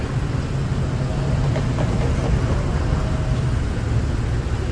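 Classic cars driving slowly past one after another, with a steady low engine rumble.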